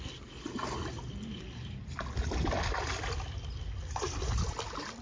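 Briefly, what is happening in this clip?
Water splashing and trickling at the surface as a small hooked fish, a bass, is reeled in on a baitcasting reel.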